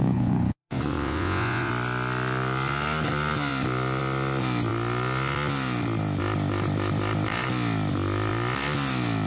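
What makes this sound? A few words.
motorcycle exhaust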